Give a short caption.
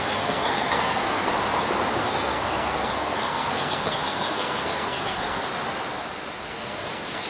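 Steady summer rain shower falling on grass.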